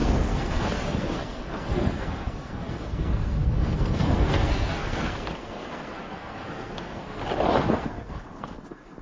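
Wind buffeting the microphone of a skier's camera, over skis hissing and scraping through tracked, lumpy snow on a descent. The rush is heaviest in the first half, with a brief louder scrape about seven and a half seconds in and a quieter stretch at the end.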